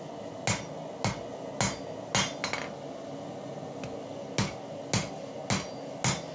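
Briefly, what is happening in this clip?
Hand hammer striking a red-hot Damascus steel knife billet on an anvil in runs of steady blows.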